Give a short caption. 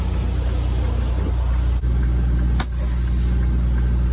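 Semi truck's diesel engine running steadily.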